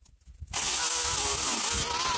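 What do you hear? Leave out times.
Electric chainsaw running in four bursts as it cuts through firewood logs, each burst a steady whine that cuts off sharply, with short pauses between.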